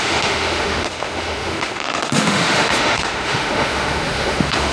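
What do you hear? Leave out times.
Aerial fireworks shells bursting overhead: a string of sharp bangs.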